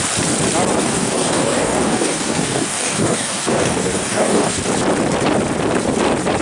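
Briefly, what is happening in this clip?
Fountain water jets spraying and splashing in a steady, loud rush, with wind buffeting the microphone.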